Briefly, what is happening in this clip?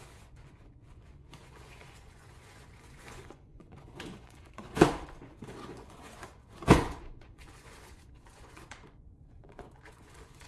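Hands spreading and rubbing loose potting mix over a plastic seed-starting plug tray, a soft, irregular crumbly rustle.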